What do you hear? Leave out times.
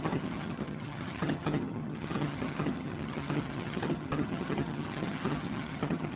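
Fireworks display at full barrage.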